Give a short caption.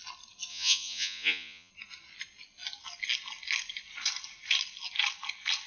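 Close-miked chewing and biting of deviled chicken drumstick.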